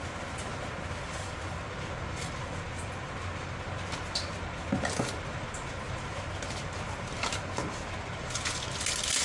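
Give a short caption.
A cardboard phone box and its packaging being handled.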